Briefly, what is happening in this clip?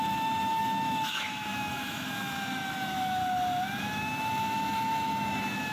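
A siren wailing in a repeating cycle: each cycle rises quickly.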